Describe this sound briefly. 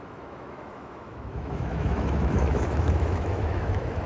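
Gauge 1 model freight train rolling past close by, its wheels on the rails making a low rumble.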